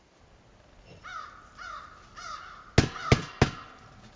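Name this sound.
crow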